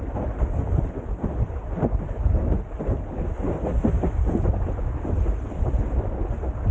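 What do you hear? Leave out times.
Wind buffeting the microphone in a low, steady rumble over rushing water, as a Windsurfer LT board skims over choppy sea. Irregular slaps and spatters of water against the hull and spray run through it.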